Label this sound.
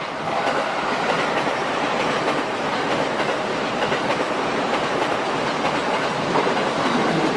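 train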